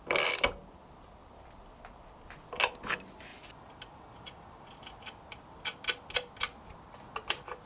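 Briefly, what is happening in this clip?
Socket ratchet wrench clicking in short bursts of rapid clicks.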